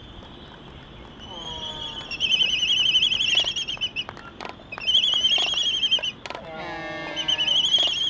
Laysan albatross dancing ... Sand Island ... Midway Atoll ... calls and bill clapperings ... open Sony ECM 959 one point stereo mic to Sony Minidisk warm ... sunny blustery morning ...
27 December 1997, 10:15